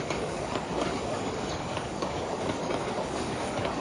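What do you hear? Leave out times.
Passenger carriages of a 10¼-inch gauge miniature railway rolling past close by: a steady rumble of small wheels on the track with quick clicks over the rail joints.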